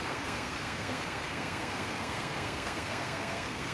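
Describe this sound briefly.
Heavy rain falling on dense foliage and leaves, a steady even hiss of rain.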